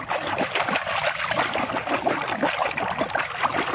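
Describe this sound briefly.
Foamy water in a bucket sloshing and splashing as a hand scrubs a plastic toy figure under the surface.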